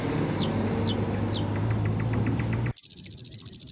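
Street ambience with a truck engine's steady low hum and three short, falling bird-like chirps. About three seconds in, it cuts abruptly to quieter outdoor sound with a rapid, high-pitched insect trill.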